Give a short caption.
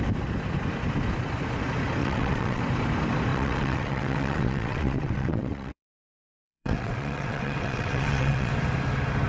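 Heavy diesel truck engines running steadily with a low hum, the sound of semi and tow trucks at work in snow.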